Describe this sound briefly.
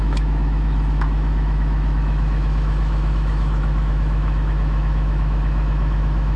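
Semi truck's diesel engine idling steadily at the pump while diesel runs from the fuel nozzle into its tank.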